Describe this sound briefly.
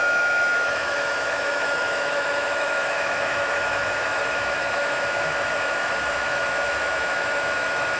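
Handheld craft heat tool (embossing heat gun) blowing steadily with a steady high whine, heating silver embossing powder on stamped paper to melt it.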